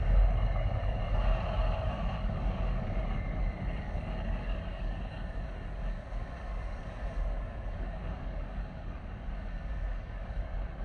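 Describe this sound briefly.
KTM 390 Adventure's single-cylinder engine running steadily at road speed, with wind buffeting the microphone.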